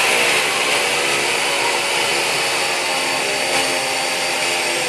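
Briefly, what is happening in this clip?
A handheld power tool running continuously, its motor hum wavering slightly in pitch.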